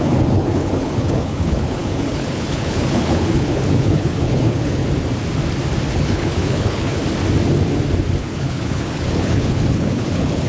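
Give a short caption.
Thunder rumbling low and long, swelling and fading again and again, over the steady hiss of rain.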